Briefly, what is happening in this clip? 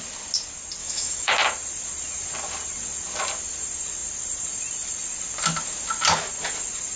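Three sharp shots from a scoped .22 rimfire bolt-action target rifle, with softer metallic clicks between them as the bolt is worked and a new round is loaded. A steady high chirring of insects runs underneath.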